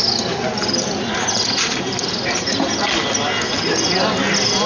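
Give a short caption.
Footsteps on stone paving.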